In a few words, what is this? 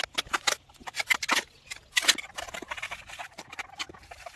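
trowel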